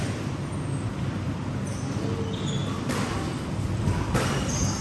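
Squash rally: the ball is struck by rackets and smacks off the walls in three sharp knocks, with short squeaks of court shoes on the wooden floor between them, over a steady low hum.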